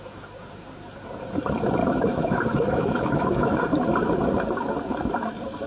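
Scuba diver exhaling through the regulator underwater: a burst of bubbling and gurgling that swells up about one and a half seconds in and dies away near the end.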